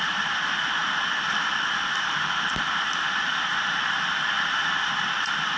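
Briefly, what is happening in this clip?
Lock pick working the pins of a Yale Y90S/45 pin-tumbler padlock: a few faint, widely spaced clicks over a steady hiss.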